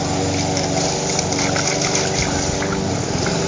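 An engine or motor running steadily at an even pitch, with a few faint clicks.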